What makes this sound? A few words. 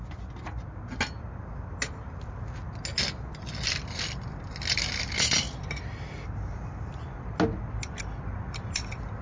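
hubcap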